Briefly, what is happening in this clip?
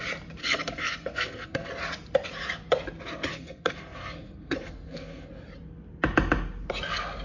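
A wire whisk scraping and clicking against a plastic mixing bowl as thick chocolate cake batter is scraped out into a baking pan: irregular scrapes and clicks.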